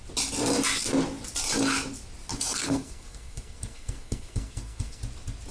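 Metal spoon scraping and scooping dry spice rub out of a bowl, several rough scrapes in quick succession with a ringing note from the bowl, then one more scrape near the end.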